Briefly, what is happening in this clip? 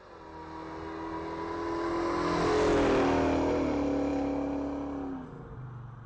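A car driving past: its engine swells to a loud peak and fades away, the pitch dropping as it goes by.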